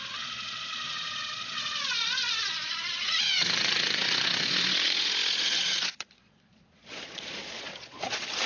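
Cordless power driver driving a screw into a tree: a motor whine wavering in pitch for about four seconds, then a louder, harsher run of about two seconds that cuts off suddenly. A few short bursts of the driver follow near the end.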